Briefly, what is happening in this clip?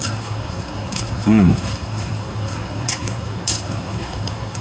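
Close-miked wet eating sounds: scattered smacks and clicks of chewing and lip-smacking.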